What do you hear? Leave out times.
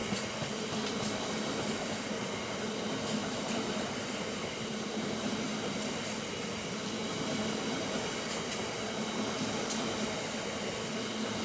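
Covered hopper wagons of a freight train rolling past close by: a steady rumble and rush of wheels on rail, with an occasional faint click.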